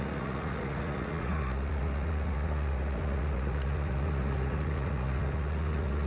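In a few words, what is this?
bulldozer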